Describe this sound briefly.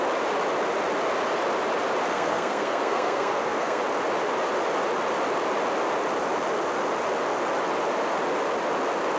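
Steady rush of wind and engine noise from an ultralight trike in flight, picked up by a camera mounted on its wing.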